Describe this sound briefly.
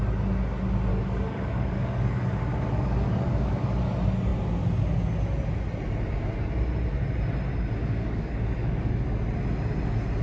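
Semi trucks' diesel engines passing slowly in a steady low rumble.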